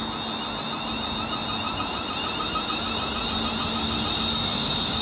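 ScotRail Class 380 electric multiple unit running past the platform: a steady high electric whine over wheel and rail noise, slowly growing louder.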